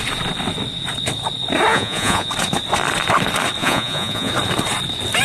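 Hands rubbing and patting a thick-padded cordura rifle bag: irregular fabric rustling and brushing, loudest about three seconds in.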